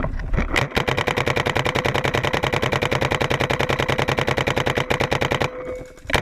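Paintball marker firing a long burst of rapid, evenly spaced shots, stopping briefly near the end and then firing again.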